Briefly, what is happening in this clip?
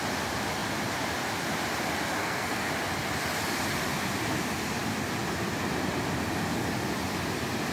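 Sea surf on a sandy beach: low waves breaking and washing up the shore, a steady rushing noise with slight swells in loudness.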